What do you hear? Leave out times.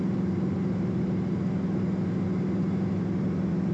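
Cessna P210 Centurion's turbocharged six-cylinder piston engine and propeller in steady flight, heard inside the cabin as a constant low drone with no change in pitch or level.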